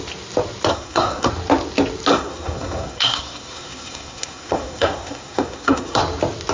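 Metal spoon knocking and scraping against a stainless steel pan, breaking up raw beef mince frying with chopped onions in oil, under a steady sizzle. The knocks come two or three times a second, with a short lull midway; the mince is being broken up so it cooks loose rather than in lumps.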